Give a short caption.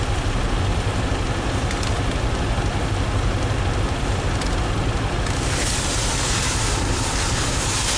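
Off-road truck engine running with a steady low rumble.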